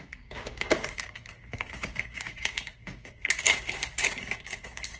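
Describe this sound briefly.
Plastic packaging crinkling and rustling irregularly as it is handled and opened to get out a lipstick.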